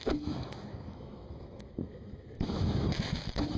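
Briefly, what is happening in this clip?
Aerial firework shells going off close overhead, heard from beside the launch racks: a dense run of sharp bangs and crackling.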